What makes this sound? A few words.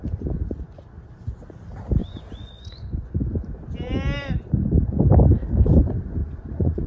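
calf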